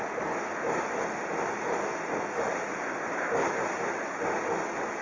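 Airport terminal building shaking in a strong earthquake: a steady rattling rumble of the hall's structure and fixtures, with small swells.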